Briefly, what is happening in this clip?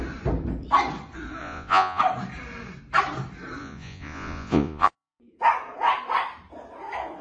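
Dogs barking in runs of short, sharp barks, in several bouts with brief silent pauses between them.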